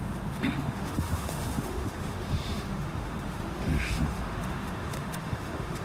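Flock of rock pigeons and jackdaws feeding on grain on snow: a patter of short taps as beaks peck at the ground, with low pigeon coos at the start and again about three and a half seconds in.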